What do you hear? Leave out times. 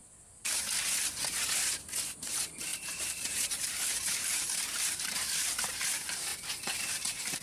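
A small hand-held block scraped back and forth over wet cement, smoothing a fresh floor.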